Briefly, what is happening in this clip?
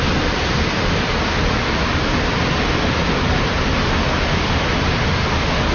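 Steady, unbroken rush of fast-moving water.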